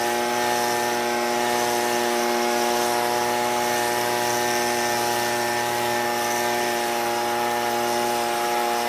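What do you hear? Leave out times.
Stihl BG55 handheld leaf blower's two-stroke engine running at a steady speed, with an even rush of air from the nozzle.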